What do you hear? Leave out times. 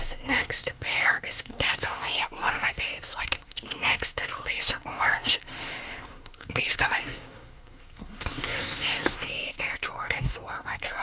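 Close, soft whispering into a microphone, ASMR-style, with short pauses between phrases.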